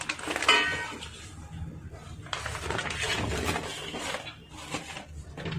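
A short high squeal about a second in, then newspaper rustling and crackling as a sheet is unfolded over an aluminium biryani pot to seal it.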